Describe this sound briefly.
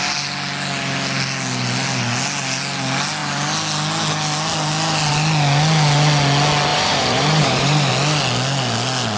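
Turbocharged diesel pulling-tractor engine, a production-based engine with a single turbocharger, on a run against the brake sled.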